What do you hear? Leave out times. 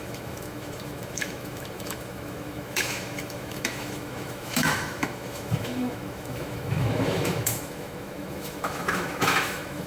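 Metal tongs clinking and scraping against a stainless steel pot while stirring a thick cream sauce.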